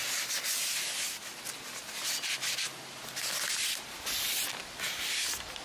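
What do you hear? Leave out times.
Paper shop towel rubbing and scrubbing over the face of a new brake rotor in repeated wiping strokes, with scattered sharp crackles. The towel is cleaning brake parts cleaner and the factory oily film off the rotor surface.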